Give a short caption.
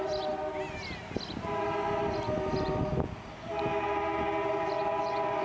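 Multi-chime locomotive air horn on an approaching CSX freight train sounding for the grade crossing.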